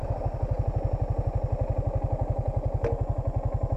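Yamaha Sniper 155's single-cylinder four-stroke engine running steadily at low revs, an even, rapid putter of about a dozen beats a second. A single short click comes about three seconds in.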